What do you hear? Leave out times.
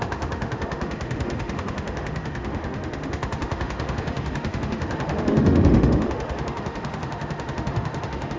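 Engine of a small motorised river ferry boat chugging with a rapid, even knocking beat.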